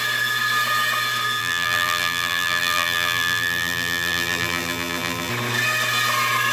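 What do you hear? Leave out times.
Bandsaw running with a steady whine while resawing a wood board into 3/8-inch-thick strips.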